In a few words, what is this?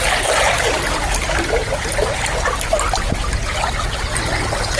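water lapping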